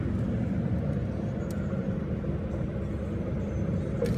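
Steady low rumble of road and wind noise inside a car cruising at highway speed.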